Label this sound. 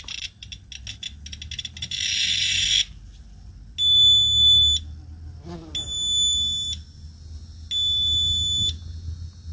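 radiation meter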